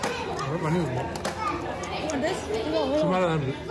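People talking at close range, with two sharp clicks, one just after the start and one about one and a half seconds in.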